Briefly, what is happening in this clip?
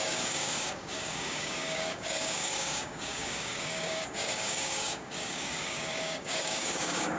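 Direct-to-garment T-shirt printer with an Epson DX5 print head printing: the carriage shuttles back and forth across the shirt in an even, repeating rhythm, with a thin high whine running steadily underneath.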